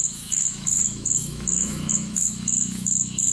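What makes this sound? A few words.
cricket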